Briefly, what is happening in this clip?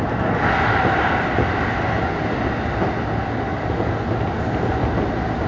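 E233 series electric commuter train running between stations, heard from the cab: a steady rumble of wheels on rail under a constant tone, with a few sharp clicks.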